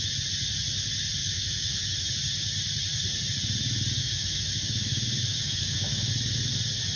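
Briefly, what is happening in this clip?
Continuous high-pitched insect drone, as from a cicada chorus, holding steady throughout, over a low rumble.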